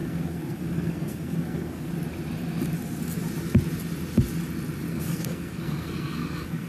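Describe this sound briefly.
A steady low hum runs throughout. A few short, sharp knocks cut through it.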